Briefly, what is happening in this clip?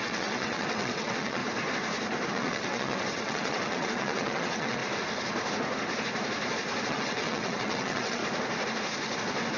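Steam locomotive 60103 Flying Scotsman, an LNER A3 Pacific, heard from its footplate while running along the line: a loud, steady, unbroken din of wheels on the rails and the shaking, rattling cab.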